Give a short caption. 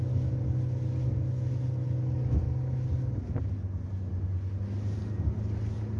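Motorboat engine running steadily at speed, with water rushing off the hull and wind on the microphone.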